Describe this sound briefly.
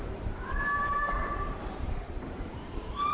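A toddler's high-pitched squealing calls.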